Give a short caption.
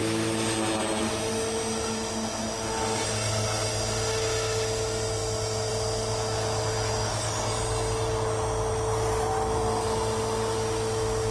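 Align T-Rex 450 Pro electric RC helicopter in flight: a steady high whine from its motor and gears over the buzz of the rotor blades, growing louder and softer as it moves about.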